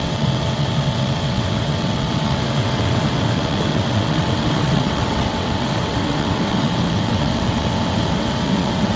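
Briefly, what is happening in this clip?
Motorised spray pump running steadily, feeding a high-pressure spray hose, with a steady humming tone.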